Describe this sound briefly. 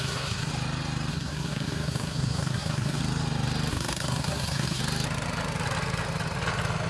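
Ruris 731k ACC power tiller's engine running steadily while it pulls a single plow through the soil.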